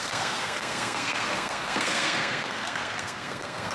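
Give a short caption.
Ice hockey play on the rink: skates scraping the ice under a steady hiss, broken by scattered sharp clacks and thuds of sticks, puck and boards.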